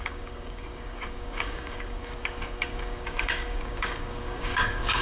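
Small irregular clicks and taps of a 2.5-inch SATA SSD being fitted into a laptop's metal drive caddy and its mounting screws driven in with a small Phillips screwdriver, with a louder brief clatter about four and a half seconds in.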